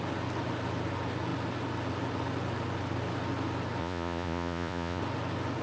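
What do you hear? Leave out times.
Electric fan running steadily: an even whoosh of air over a constant low hum.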